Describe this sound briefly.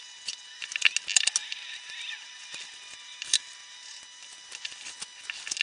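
Light clicks and rustles of a small metal star-shaped cookie cutter pressed into soft cold-porcelain dough and handled on crinkly baking paper. There are single clicks.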